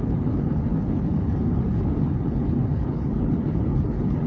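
Steady low rumble inside an Airbus A321 passenger cabin as the jet taxis, the engines running at taxi power.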